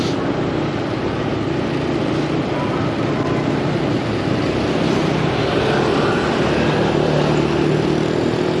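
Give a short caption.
Motorbike engine running steadily while riding down a city street, with road and wind noise at an even level.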